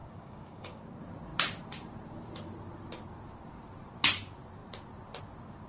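Sharp clicks or knocks: two loud ones about two and a half seconds apart, with several fainter ticks scattered between them.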